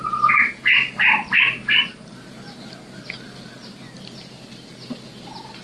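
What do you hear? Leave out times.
Birds chirping: a few short chirps.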